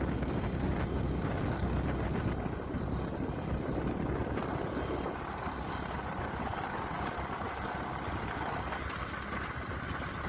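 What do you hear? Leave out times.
Motorcycle riding along a road at speed: steady engine noise mixed with wind rush over the microphone.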